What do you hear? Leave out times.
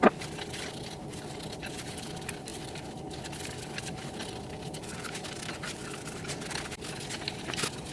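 Wooden abacus beads clacking together on their rods.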